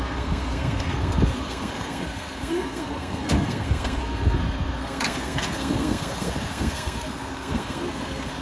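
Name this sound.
fire engine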